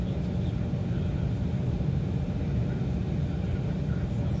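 Steady low rumble inside the cabin of an Embraer E175 regional jet taxiing on the ground, its engines and the airframe making a constant hum.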